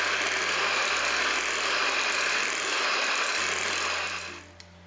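Electric hand mixer running steadily, its beaters whisking a creamy cream cheese mixture in a glass bowl, then switched off about four and a half seconds in.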